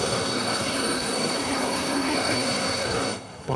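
Bandsaw cutting through a pine plaque board: a steady run with a high whine over it, breaking off about three and a half seconds in.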